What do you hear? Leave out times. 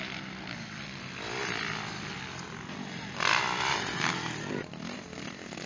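Motocross dirt bike engines racing on a dirt track, their pitch rising and falling as the riders accelerate, shift and back off.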